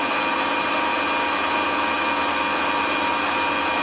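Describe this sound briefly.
Dainichi CNC lathe running with its spindle turning, which the operator thinks is at about 900 RPM: a steady mechanical whine with several high tones held constant throughout.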